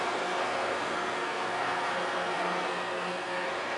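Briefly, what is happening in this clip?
Thermoforming machine line running with a steady hum of several tones.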